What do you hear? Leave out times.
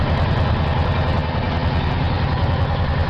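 Old FNM truck's diesel engine running at road speed, heard from inside the cab as a loud, steady low drone with road noise.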